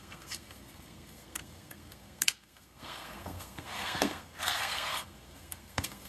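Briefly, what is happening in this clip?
HO scale model locomotive handled and rolled along the track by hand.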